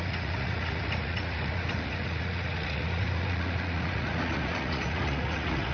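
Farm tractor's diesel engine running steadily as it pulls a tipping trailer that has just been emptied.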